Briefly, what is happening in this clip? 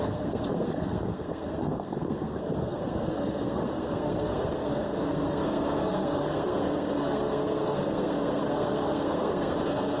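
Steady machinery running with a continuous hum, with water spraying from a hose wand into an air-cooled chiller's condenser coil during washing.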